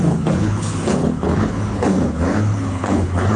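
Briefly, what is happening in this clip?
Semi truck's diesel engine running loud as the tractor and its trailer pass close by.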